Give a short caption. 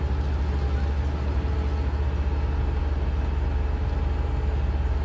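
Caterpillar 120 motor grader's diesel engine running steadily under load as the moldboard blade drags and spreads gravel aggregate, a constant deep drone with a steady high whine over it.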